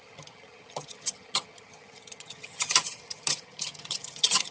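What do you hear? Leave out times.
Blue packing tape being peeled off the shelves and fittings inside a new refrigerator and crumpled in the hand.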